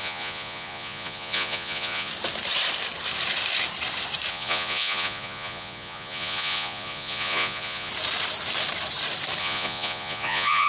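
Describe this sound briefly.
Fan-palm leaves rustling.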